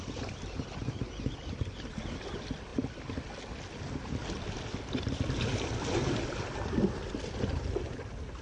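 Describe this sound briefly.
Wind buffeting the microphone over sea water washing against breakwater rocks, with a few short knocks from handling gear.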